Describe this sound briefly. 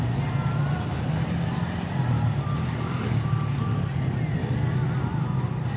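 Off-road motorcycle engines running and revving, the pitch rising and falling with the throttle.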